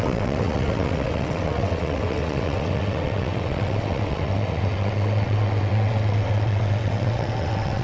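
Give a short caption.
Heavy diesel truck engines running steadily while a dump truck tips its load of dirt.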